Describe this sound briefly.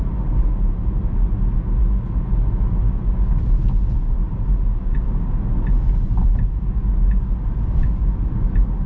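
Road noise inside a Tesla electric car's cabin while it drives on a city street: a steady low tyre and road rumble.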